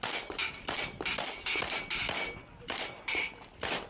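Rapid string of 9mm pistol shots from a Beretta 92X Performance, fired in quick pairs and runs of about four or five a second with short pauses. Several shots are followed by the brief ring of steel plates being hit.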